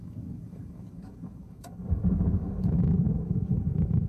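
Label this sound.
thunder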